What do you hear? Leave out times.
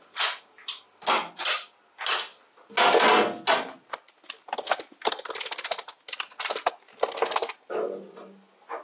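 Sheet-metal panels of a sandblasting cabinet being handled and fitted together: a long run of irregular metal clanks, knocks and clicks, some in quick clusters and a few heavier thuds.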